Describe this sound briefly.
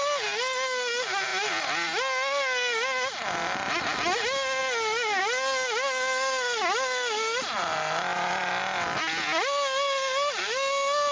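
A few sharp wooden knocks as log poles are laid.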